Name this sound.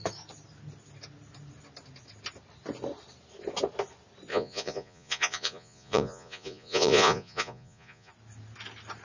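metal parts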